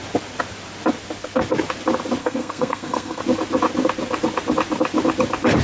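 A hand screwdriver turning a screw into an aluminium track on plywood: a quiet, fast run of small clicks, about six a second, with a couple of knocks near the start and a louder knock near the end.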